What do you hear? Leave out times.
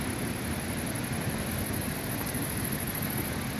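Steady outdoor noise: wind rumbling unevenly on the microphone, with a constant high-pitched hiss above it.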